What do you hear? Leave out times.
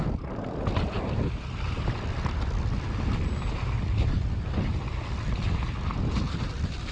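Wind buffeting the microphone over the rumble, rattle and knocks of an e-mountain bike riding fast down a dirt trail.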